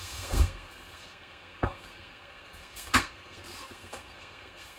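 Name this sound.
cardboard box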